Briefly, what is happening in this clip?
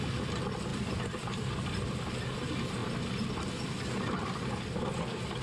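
Planter row unit running through the field, its spiked row-cleaner wheels churning through corn and wheat residue and soil, over a steady low drone of the machinery.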